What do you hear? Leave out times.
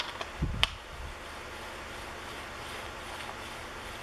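A small hand roller with a wire handle being worked along the edge of a clay slab on a hump mold, giving irregular light clicks and taps over a steady background hiss.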